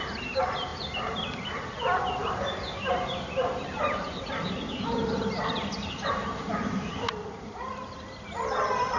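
A busy, continuous run of short repeated animal calls, one after another every fraction of a second, broken by a single sharp click a little after six and a half seconds in.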